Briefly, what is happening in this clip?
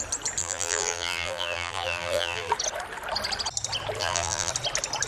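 Many short, high chirps and rapid trills from several small songbirds, one after another, over a steady trickle of running water. It is a small-bird tutor recording (masteran) used to get caged white-rumped shamas singing.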